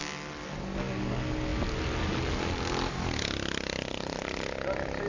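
Classic 500 cc racing motorcycles running down the straight and passing at speed, their engine notes rising and falling as they go by.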